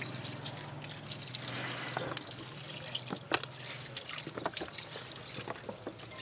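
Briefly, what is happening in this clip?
Water poured from a plastic bottle splashing and dripping onto the metal timing gears and block of a Toyota 2C diesel engine, rinsing them clean, with irregular splashes and drips throughout.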